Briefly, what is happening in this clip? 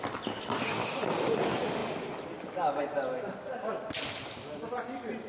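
Futsal players shouting and calling to each other on an indoor court, mixed with the short knocks of the ball being kicked and bouncing on the hard floor.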